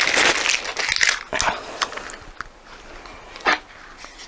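Plastic wrapping crinkling for about two seconds as a car phone holder is unwrapped, then a few separate light clicks as its plastic parts are handled.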